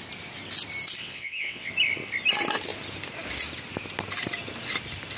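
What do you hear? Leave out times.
Dry onion and garlic skins being peeled and snapped off by hand, with scattered small crackles and clicks and one brief louder rustle.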